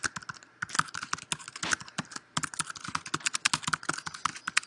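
Typing on a computer keyboard: a quick, irregular run of key clicks with a few short pauses.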